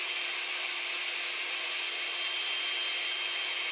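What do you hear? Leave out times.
Small electric pump motor running steadily, a rushing hiss with a high whine, as it sucks the air out of a 6-foot vinyl beach ball.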